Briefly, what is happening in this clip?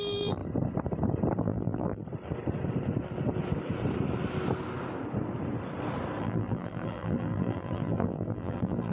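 Steady wind and road rush from a moving scooter, its engine running underneath.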